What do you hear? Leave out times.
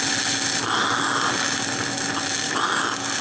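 Shielded metal arc (stick) welding with a 3/32-inch 6010 electrode at 69 amps, running an open-root pass on steel pipe: a steady, crackling arc.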